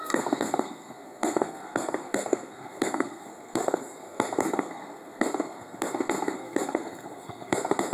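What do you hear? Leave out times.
Aerial fireworks display finale.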